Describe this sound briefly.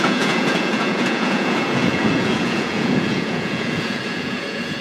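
Intermodal container freight train passing at speed, its wagons running over the rails with a continuous rattle and a steady high-pitched wheel squeal. The loudness swells and eases a little as the wagons go by.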